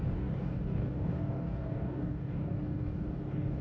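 Car engine and road noise heard from inside the cabin while cruising at a steady speed: a dense, even rumble with a steady droning hum over it.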